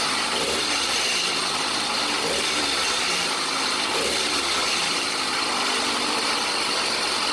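Small two-stroke motorized-bicycle kit engine (66cc/80cc class) idling, blipped three times with short rises in revs about two seconds apart.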